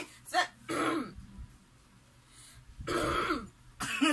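A person making short throaty noises like throat clearing, in several quick bursts, then a pause of about two seconds before two more bursts near the end.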